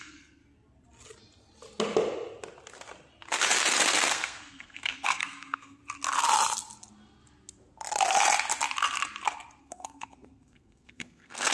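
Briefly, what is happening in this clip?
Candy containers handled by hand.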